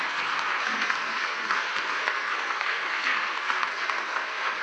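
Congregation applauding, a steady round of clapping.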